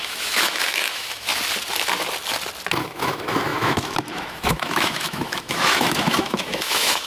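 Plastic packaging wrap crinkling and crackling irregularly as it is pulled off, and packing tape on a cardboard box being cut with scissors.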